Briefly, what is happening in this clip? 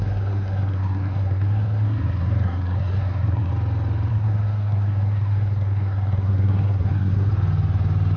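Engine of a small open utility vehicle running steadily as it drives across a lawn, a loud, even low drone.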